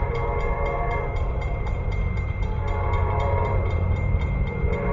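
Distant train's air horn sounding long blasts as the train approaches, over a steady low rumble: one blast fades out about a second in, another sounds from about three to four seconds in, and a third begins at the very end. A fast high ticking, about three a second, runs underneath.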